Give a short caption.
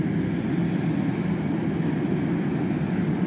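Bombardier TRAXX locomotive hauling a freight train of tank wagons, pulling away and drawing closer, with a steady low hum that grows louder.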